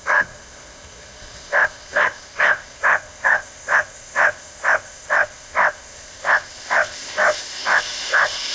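A dog barking over and over at an even pace, about two barks a second, after a short pause near the start. A faint high whine rises in pitch over the last few seconds.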